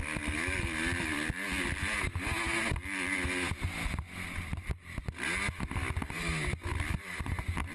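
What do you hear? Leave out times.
Motocross dirt bike engine revving hard, its pitch rising and falling again and again as the rider accelerates and backs off along the track. Wind buffets the helmet-mounted camera throughout.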